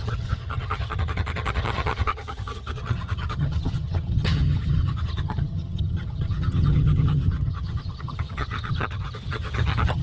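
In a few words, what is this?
dog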